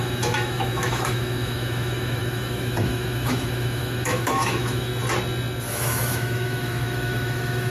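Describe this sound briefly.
Steady machine hum with scattered metal clanks as wire grates and fry-basket holders are set into emptied stainless-steel deep fryers.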